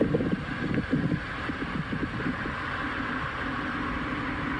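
Outdoor parking-lot ambience recorded on a handheld phone: wind buffets the microphone in irregular gusts for the first couple of seconds over a steady hiss, then a steady low hum holds.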